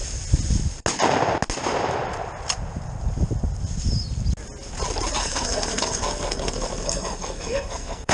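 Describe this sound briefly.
Wind buffeting the microphone, with dry grass and brush rustling as the camera wearer pushes through cover.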